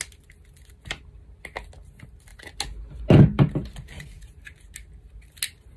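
A scatter of small, sharp plastic clicks and handling sounds as pliers squeeze the hinged section of a Clipsal quick-connect surface socket shut onto the cable, pressing the conductors into their grooves.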